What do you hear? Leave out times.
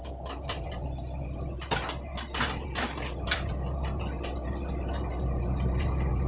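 Hitachi hydraulic excavator's diesel engine running with a steady low hum, growing louder as the machine tracks closer. Scattered sharp knocks and cracks sound over it.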